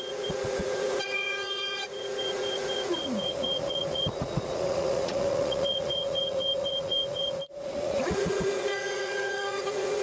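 Router in a homemade router table running with a steady high whine, together with a shop vacuum on the dust-extraction hose. About two and a half seconds in, one motor winds down to a stop, and it starts up again about eight seconds in, with a few low knocks of wood being handled.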